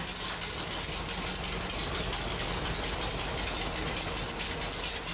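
Air-cooled Volkswagen flat-four engine in a dune buggy idling steadily through chrome header exhaust pipes.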